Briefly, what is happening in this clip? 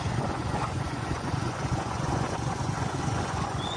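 An engine running steadily, with its rumble strongest in the low range.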